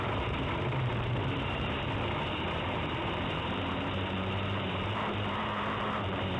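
Autocross race car's engine running hard, heard from inside the car's cockpit over constant road and wind noise; the engine note shifts, sitting higher in the second half.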